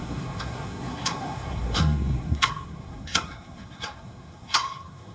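Vehicle turn-signal or hazard flasher clicking at an even pace, a little over one click a second, heard inside the truck's cab. An idling engine hum underneath stops a little over one and a half seconds in.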